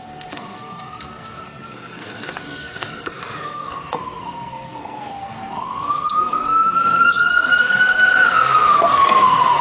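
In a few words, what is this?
siren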